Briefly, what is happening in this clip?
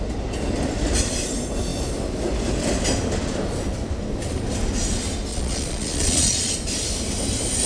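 Double-stack intermodal freight cars rolling past close by: a steady rumble of steel wheels on rail.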